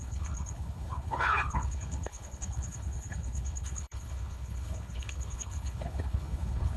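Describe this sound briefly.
Chickens clucking.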